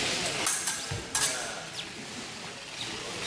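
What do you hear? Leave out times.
Épée bout in progress: fencers' footwork shuffling on the hall floor, with a few sharp clicks.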